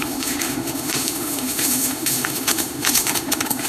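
Spice powder being shaken from a container over chicken pieces in a bowl: an irregular scatter of light clicks and taps over a steady low hum.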